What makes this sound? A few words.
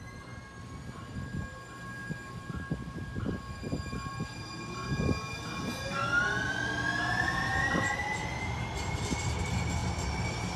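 light rail train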